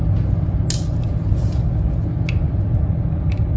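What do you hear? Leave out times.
Small screwdriver ticking and scraping in the screws of a plastic pocket multimeter's back case, with scattered clicks of the plastic case being handled; a few louder clicks stand out. A steady low hum runs underneath.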